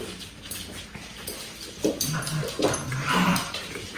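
Small dogs at play, giving a few short whines and grumbles, mostly in the second half.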